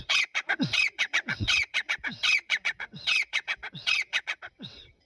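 Grey francolin (teetar) calling: a rapid run of short, harsh calls, about five a second, that stops near the end.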